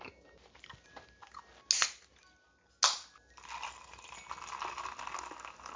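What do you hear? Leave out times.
Close-up crunching and chewing of fried chicken.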